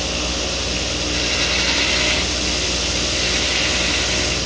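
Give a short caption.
Belt grinder running while 1084 carbon steel knife blanks are pressed against the belt and ground to shape.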